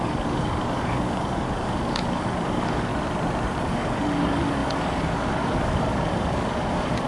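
Steady low outdoor rumble of distant traffic, with a few soft clicks.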